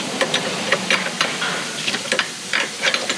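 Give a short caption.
Irregular metallic clicks, taps and scrapes of hand tools working in an engine bay, as a thread tap is worked into a stripped spark plug hole.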